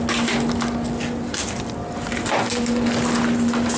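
Crunching and snapping of debris underfoot, a handful of separate sharp cracks and crunches, over a steady low hum.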